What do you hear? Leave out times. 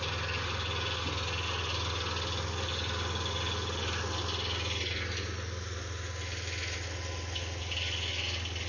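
Engine of a Mobile Dimension Model 12 sawmill running steadily at idle, a low even drone, with the saw not cutting.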